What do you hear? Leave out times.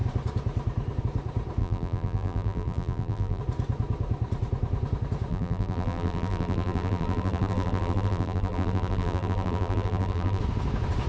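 Engine of a moving vehicle running steadily with a fast, even throb, a faint steady whine over it.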